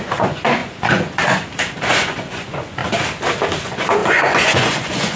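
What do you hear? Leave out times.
Sheets of paper rustling and crackling as they are handled and rolled, with irregular light knocks and clicks throughout.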